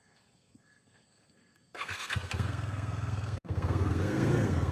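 KTM 390 Duke's single-cylinder engine starting about two seconds in and settling into a steady idle.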